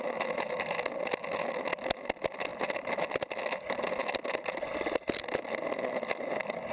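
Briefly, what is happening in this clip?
Longboard wheels rolling fast on asphalt, heard from a camera mounted on the board: a steady roar with small clicks from the pavement.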